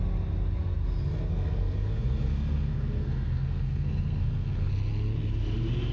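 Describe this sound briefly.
Off-road truck engine driving through soft sand dunes.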